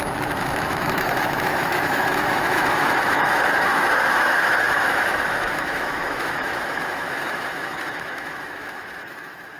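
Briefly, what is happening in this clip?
Onboard sound of a radio-controlled model jet rolling along a grass runway: a steady rushing noise from its TJ74 model turbine engine and the ride over the grass, heard close up through the onboard camera's microphone.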